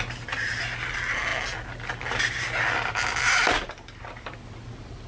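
Clear plastic packaging sleeve rustling and scraping against the foam as it is worked off a boxed model locomotive, ending in one sharp plastic snap about three and a half seconds in.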